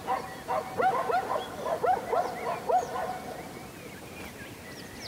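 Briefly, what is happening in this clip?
A dog barking in the distance, faint.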